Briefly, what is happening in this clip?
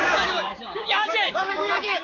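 A crowd of people talking over each other.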